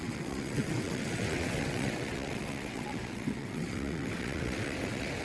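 Steady rush of sea surf on the shore, with wind buffeting the microphone.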